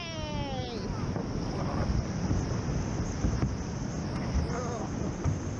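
Whitewater of a river rapid rushing steadily, with wind buffeting the helmet-mounted camera's microphone. A person's voice gives a high, falling call at the start and a brief, fainter one near five seconds in.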